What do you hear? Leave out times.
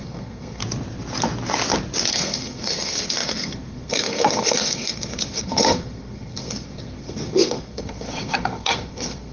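Paper money and stiff duct-tape items being handled and stuffed into a duct-tape piggy bank: rustling and crinkling, with a few sharp clicks and taps.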